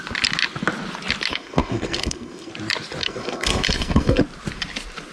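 Footsteps crunching and scraping over loose rock: a burst of irregular crunches and clicks that eases off about four and a half seconds in.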